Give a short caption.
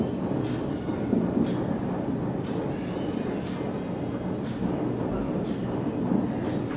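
Marker pen strokes on a whiteboard, short faint scratches now and then, over a steady low rumble of background noise.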